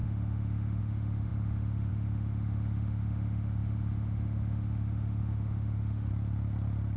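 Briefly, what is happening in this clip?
Kawasaki W800 Street's air-cooled parallel-twin engine running through its stock exhaust at a steady engine speed while the bike is ridden.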